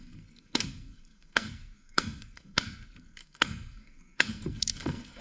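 A knife blade hacking repeatedly into a green forked tree branch, with sharp chopping blows a little under a second apart. The wood is hard and strong and resists the cuts.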